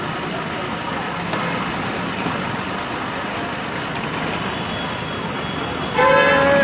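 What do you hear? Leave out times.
Roadside traffic noise.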